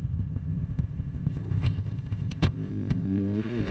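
Snowmobile engine idling, then revving up with a steeply rising pitch about three seconds in as the sled pulls away; a couple of sharp clicks come just before.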